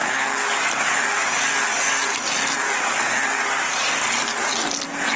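A loud, steady mechanical noise of a motor running without a break.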